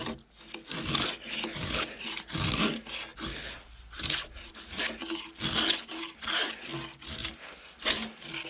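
Hand saw cutting wood in steady back-and-forth strokes, about two and a half strokes a second, stopping abruptly near the end.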